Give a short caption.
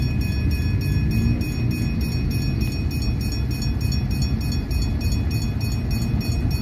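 ALCo RSD-16 diesel locomotives approaching with a freight train, their engines rumbling steadily.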